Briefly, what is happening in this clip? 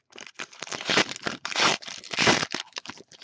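Foil wrapper of a 2013-14 Panini Elite basketball card pack being torn open and crinkled by hand.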